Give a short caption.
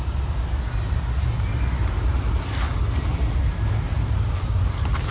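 A songbird singing two short phrases, each a high descending trill, over a faint low rumble of outdoor background noise.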